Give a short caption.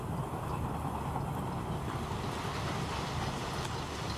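Freight train of tank cars and open wagons rolling past, a steady dense rumbling noise, with rain falling.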